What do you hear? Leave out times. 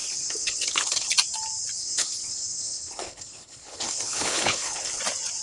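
Steady high-pitched buzzing of insects, with scattered crackles and rustles of dry fallen leaves.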